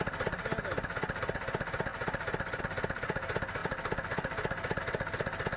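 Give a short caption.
Ursus C-360 tractor's four-cylinder diesel engine idling steadily with a rapid, even diesel knock, running smoothly after its rebuild and injection-pump work. The rocker gear is exposed, so the valve train's clatter comes through.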